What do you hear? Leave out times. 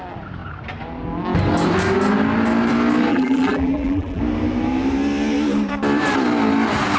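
Honda Civic rally car's four-cylinder engine revving hard, its pitch climbing through each gear and dropping at every shift, with tyres squealing as the car slides through corners.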